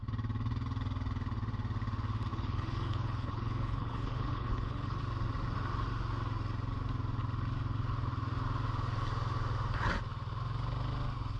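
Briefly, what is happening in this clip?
Off-road vehicle engine running steadily under way at an even throttle.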